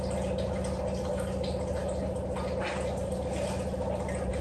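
A steady low hum with several fixed pitches, with faint small clicks and taps and a brief rustle about three seconds in.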